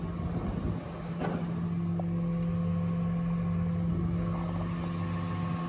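A diesel engine idling steadily, a constant low hum with fainter higher tones above it.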